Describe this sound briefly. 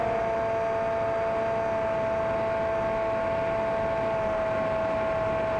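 Maxi Swift RC flying wing's motor and propeller whining steadily, heard from the onboard camera.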